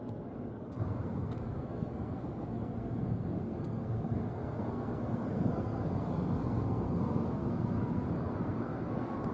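Steady low rumble of outdoor rail-yard and city background noise, stepping up a little about half a second in.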